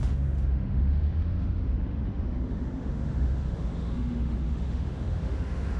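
Steady low rumble of outdoor city background noise, with no distinct single event.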